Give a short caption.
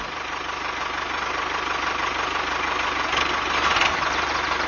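Birds chirping.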